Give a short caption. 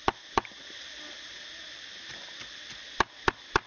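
A steady high-pitched insect buzz.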